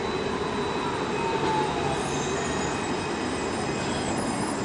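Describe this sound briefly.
Alstom Citadis C2 Class tram rolling in along street track and slowing.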